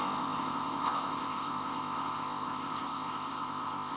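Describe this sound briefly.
Small gas-engined, belt-driven PowerKing PK0915 wood chipper running steadily at speed.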